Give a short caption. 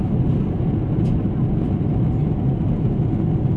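Steady cabin noise of a Boeing 777-300ER in flight: a loud, even low roar of airflow and engines, with a faint steady hum on top.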